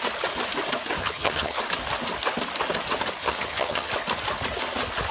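Water splashing rapidly and continuously as a dog paddles its front legs in a plastic tub, a fast run of sharp splashes.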